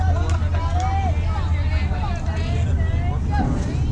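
Several voices calling out and cheering across the field, some in long drawn-out calls, over a steady low rumble.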